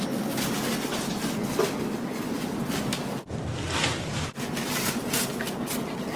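Scottish terriers' paws pattering on a wooden deck: light scattered clicks and taps over a steady background hiss, cutting off suddenly near the end.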